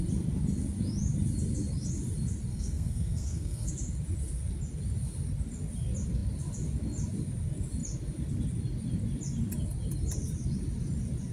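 Outdoor ambience: a bird chirping repeatedly in short, quick falling notes over a steady high insect drone, with a constant low rumble underneath.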